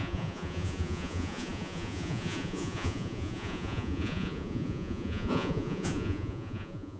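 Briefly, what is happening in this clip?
A 1988 KONE traction elevator car travelling in its shaft, a steady low rumble with light rattles.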